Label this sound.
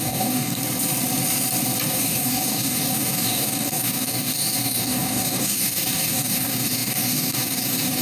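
sizzling steak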